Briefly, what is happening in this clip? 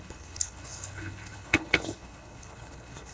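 Close-miked eating of spicy instant noodle soup with fried egg: chewing and slurping, with a few sharp clicks of a spoon or chopsticks against the bowl.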